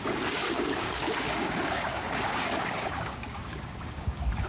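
Shallow stream water sloshing and splashing around people wading and working their hands in it, louder for the first three seconds, then settling to a quieter flow.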